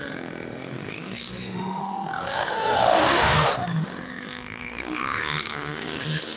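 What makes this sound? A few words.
dirt bike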